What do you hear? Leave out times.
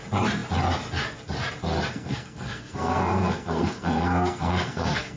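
American Bully puppy growling in short, irregular bursts while pulling on a tug toy.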